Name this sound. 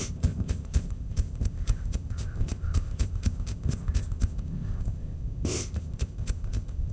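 spray bottle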